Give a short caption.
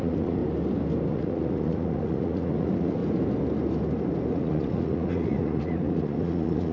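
Steady airliner cabin noise from an Airbus A320 in cruise: an even, low rushing roar of airflow and engines that holds constant, with a few faint clicks.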